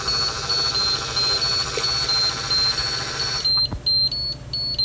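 Lifepak 15 monitor/defibrillator's built-in printer running out the confirmation strip with a steady whir, over short high beeps alternating between two pitches that signal a successful 12-lead ECG transmission. The printer stops about three and a half seconds in while the beeping carries on.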